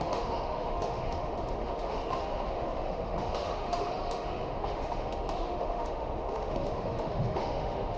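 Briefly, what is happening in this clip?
Echoing din of a large indoor sports hall: many voices talking at once blend into a steady background, with frequent sharp pops of pickleball paddles striking the plastic ball on the surrounding courts.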